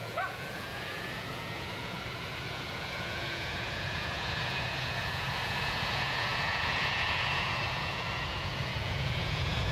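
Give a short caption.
Boeing 747-400's four turbofan engines at takeoff thrust on the takeoff roll.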